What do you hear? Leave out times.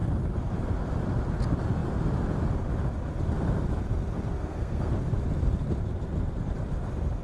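Wind buffeting the microphone over the steady low rumble of a vehicle moving fast along a road.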